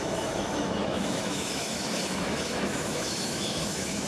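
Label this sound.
freight train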